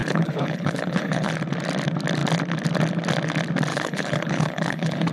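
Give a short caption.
Mountain bike rolling along a dirt singletrack: tyre noise on the dirt with many quick clicks and rattles from the bike over rough ground, under a steady low hum.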